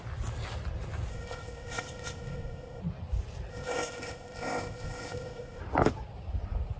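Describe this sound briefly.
Soft footsteps on grass and dry leaves during a forehand disc golf throw.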